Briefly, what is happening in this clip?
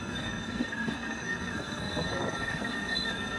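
Machinery of a Marion 8200 electric, cable-operated dragline running.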